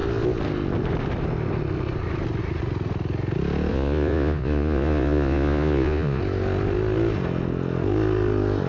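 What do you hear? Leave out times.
Dirt bike engine running under load.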